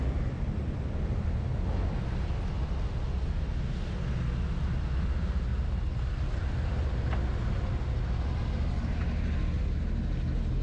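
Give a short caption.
Wind buffeting a camera microphone on a moving bicycle, over city road traffic.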